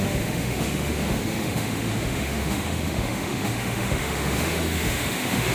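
Ocean surf breaking and washing up a sandy beach, a steady loud rushing.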